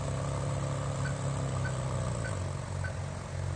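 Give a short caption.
Car engine idling, heard from inside the car's cabin.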